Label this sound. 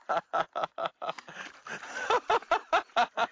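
laughter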